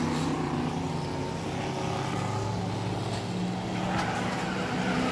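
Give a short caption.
Several race car engines running together at speed, their pitches overlapping and drifting up and down as they rev.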